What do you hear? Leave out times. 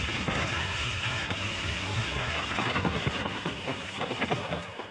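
Mountain bike rolling down a wet, muddy trail: a continuous hiss of tyres with a rapid clatter of knocks and rattles from the bike over rough ground, over a steady low rumble.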